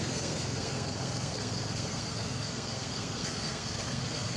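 A motor running steadily with a low rumble, and faint high ticks repeating several times a second over it.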